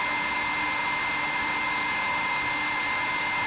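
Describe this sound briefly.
High-speed spindle of a CNC milling machine running steadily, with a whine, while an engraving cutter mills isolation tracks into a copper-clad circuit board.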